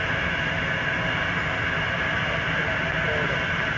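Steady low outdoor hiss with no distinct event. The hammer's swing and the thrower's turns make no clear sound of their own.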